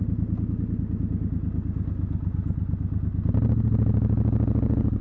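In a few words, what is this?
motorcycle engine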